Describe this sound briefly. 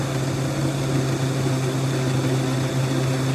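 Countertop blender motor running steadily, a constant hum with a whirring rush above it, puréeing tomato sauce with mushrooms, peppers and onions.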